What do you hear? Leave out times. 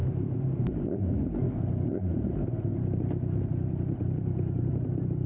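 Yamaha MT-09's inline three-cylinder engine running through a Yoshimura R55 slip-on exhaust while riding.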